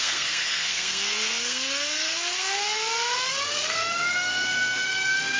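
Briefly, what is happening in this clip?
Compressed-air blowgun hissing loudly into a 3D-printed plastic compressor wheel, a copy of a Rotrex wheel, mounted on a fidget-spinner bearing.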